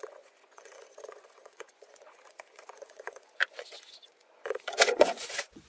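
Small paint roller spreading wood glue over a veneer panel, a soft sticky crackling patter. About four and a half seconds in, a sheet of newspaper rustles louder as it is laid down.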